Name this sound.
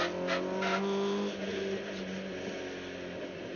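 car engine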